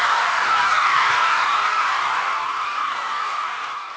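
A rushing noise that swells up and fades away over a few seconds, with no voice or tune in it.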